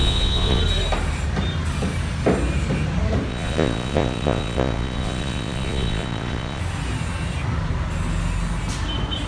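Market street ambience: a steady low traffic rumble with faint voices, a few sharp clicks around two to four seconds in, and brief high squeals near the start and again near the end.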